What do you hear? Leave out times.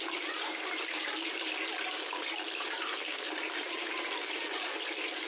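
A pot of milkfish sinigang soup boiling on a gas stove: steady bubbling and hiss, with a faint even hum underneath.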